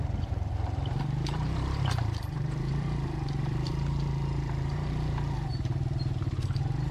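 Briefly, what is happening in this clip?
Big-bore adventure motorcycle engine running at a steady, low pace over a rough dirt track.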